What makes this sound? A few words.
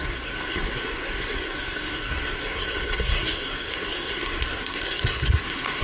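bird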